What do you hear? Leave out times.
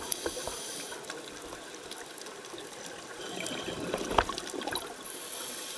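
Scuba diver's regulator breathing, heard underwater: a hiss on each inhale alternating with a burst of exhaled bubbles.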